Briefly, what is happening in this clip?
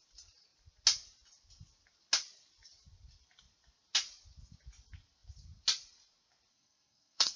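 Machete chopping into wood or branches.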